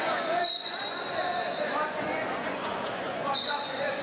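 Referee's whistle blown about half a second in, a sharp steady blast of under a second that starts the wrestlers from the referee's position, then a second, shorter whistle blast near the end. Steady chatter of a gym crowd runs underneath.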